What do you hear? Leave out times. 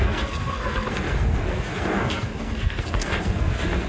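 Mountain bike riding fast down a dirt trail: a continuous rumble of wind buffeting the microphone and tyres on packed dirt, with scattered short rattles and knocks from the bike over the bumps.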